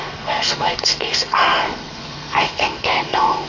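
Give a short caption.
Whispered reading of a poem: breathy, unvoiced speech in short phrases with brief pauses, over a faint steady low hum.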